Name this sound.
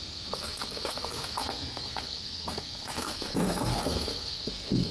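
bench cleanup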